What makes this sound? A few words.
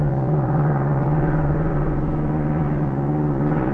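airplane engine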